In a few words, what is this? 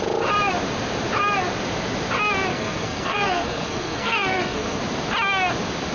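frog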